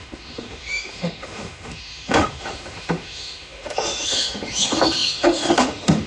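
Hard plastic air intake ducting being pulled off the airbox by hand: a sharp click about two seconds in as it comes free, then a run of knocks, creaks and scraping of plastic parts being worked loose.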